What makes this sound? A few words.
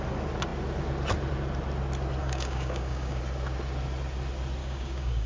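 vehicle engine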